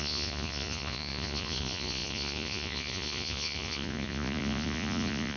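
Shallow muddy water trickling and splashing as hands smooth a wet mud wall at its edge, over a steady low hum.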